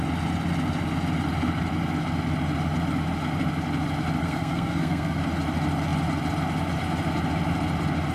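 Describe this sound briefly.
Maxxi Bimo 110 Plus rice combine harvester running steadily as it cuts and threshes standing rice, a constant loud engine and machinery drone.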